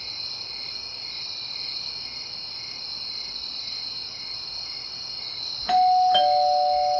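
Two-tone chime doorbell rung once near the end: a higher 'ding', then a lower 'dong' about half a second later, both left ringing and slowly fading. Before it, a steady high-pitched whine.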